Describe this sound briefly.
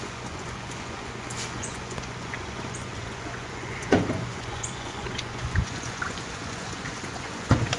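Steady rain falling, with many scattered drops ticking and pattering close by.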